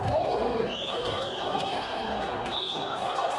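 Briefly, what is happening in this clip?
Basketball game sound in a sports hall.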